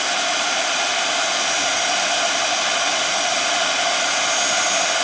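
Handheld heat gun running steadily: an even blowing hiss with a faint fan whine, held on a wood slice to heat wood-burning marker ink.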